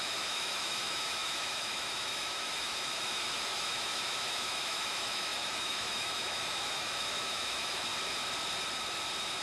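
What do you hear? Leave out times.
Jet engine running steadily at idle: a constant high whine over a roar.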